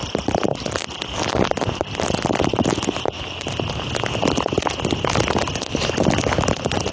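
Heavy rain falling, heard up close as a dense, irregular stream of crackles and taps.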